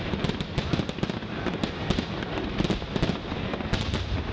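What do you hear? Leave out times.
Dense fireworks barrage with many aerial shells and ground fountains firing at once. The overlapping bursts and crackling stars blend into one continuous, loud rumble with no gaps.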